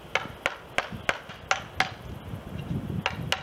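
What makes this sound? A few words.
hammer and chisel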